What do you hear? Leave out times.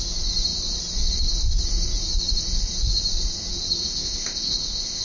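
Crickets chirping in a steady, fast-pulsing night chorus.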